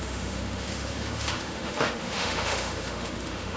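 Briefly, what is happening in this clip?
Mahindra SX60 backhoe loader's diesel engine running steadily as the backhoe digs gravel and loads a dump truck, the engine note growing louder at times under load. Occasional knocks and scrapes come from the bucket working the gravel.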